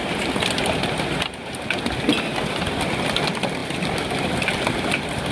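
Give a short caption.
Hail falling in a heavy downpour: dime- to quarter-sized hailstones clicking and pattering on hard surfaces over a steady hiss of rain.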